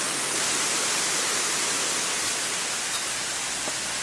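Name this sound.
stream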